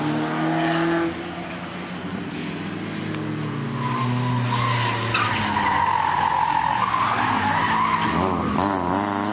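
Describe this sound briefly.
Cars drifting round a race circuit: engines revving, their pitch repeatedly climbing and dropping.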